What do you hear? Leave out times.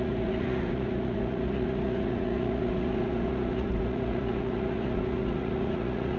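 Goggomobil's air-cooled two-stroke twin engine running at a steady cruising pitch, heard from inside the small car along with road noise.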